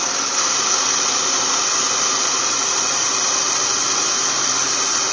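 Electric blender with a glass jar running steadily at speed, blending yogurt and water into a smooth liquid: an even motor whir with a constant hum.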